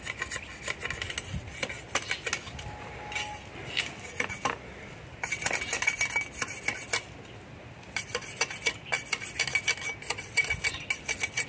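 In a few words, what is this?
bamboo rod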